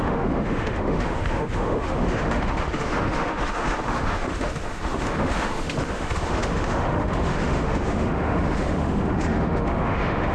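Wind rushing over the camera microphone and mountain bike tyres rolling over loose dirt and rocks on a fast singletrack descent. Frequent clicks and knocks run through it as the bike rattles over stones.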